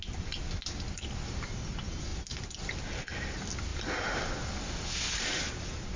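Soft, wet kissing sounds, small lip smacks and clicks scattered throughout, with a couple of breathy exhales in the second half.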